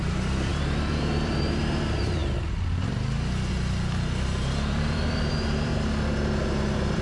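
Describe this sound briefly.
ATV engine revving up and down again and again under changing throttle, with a high whine rising and falling with it; the sound dips briefly a couple of times.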